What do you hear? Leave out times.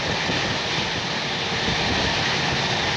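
A moving train heard from on board: a steady loud rumble with the fast clatter of wheels on the rails.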